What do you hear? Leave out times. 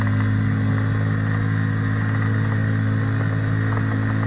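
Engine and pusher propeller of an ultralight flying boat (trike wing over an inflatable hull) running on the water, a loud steady drone.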